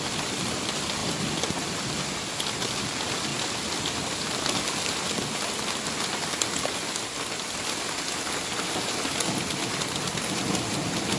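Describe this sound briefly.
Torrential rain pouring steadily, heard from under a pergola, with thunder rumbling low beneath it several times without a sharp crack; the rain largely covers the thunder.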